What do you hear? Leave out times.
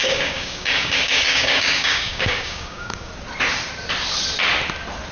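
Chalk writing on a chalkboard: an irregular run of short scratching strokes and taps as letters are written.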